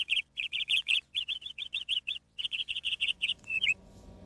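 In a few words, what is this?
hand mixer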